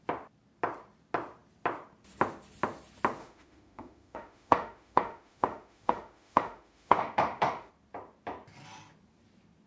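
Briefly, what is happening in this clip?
Kitchen knife chopping sausage on a wooden cutting board.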